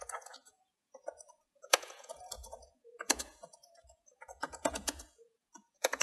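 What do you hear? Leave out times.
Typing on a keyboard.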